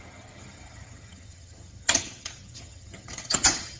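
Steel door of a powder coating oven swung shut with a bang about two seconds in, then its latches clanking closed near the end. A low steady hum underneath stops about three seconds in.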